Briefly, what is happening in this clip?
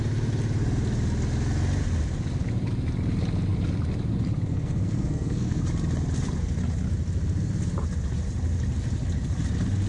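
Kawasaki KVF 750 Brute Force ATV's V-twin engine running steadily at low trail speed, heard from on board, its pitch shifting slightly with the throttle.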